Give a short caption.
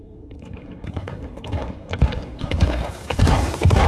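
Wildebeest hooves galloping past on dry, dusty ground.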